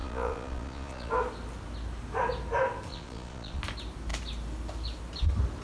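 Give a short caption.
A dog barking and yipping in short repeated bursts, broken up by a few sharp knocks.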